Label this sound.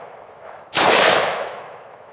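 rifle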